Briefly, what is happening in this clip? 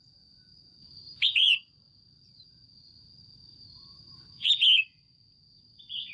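Female red-whiskered bulbul calling.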